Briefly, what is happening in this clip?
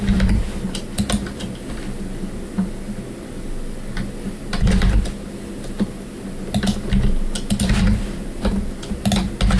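Computer keyboard keys and mouse clicks tapping irregularly, in small clusters with pauses between, over a faint low steady hum.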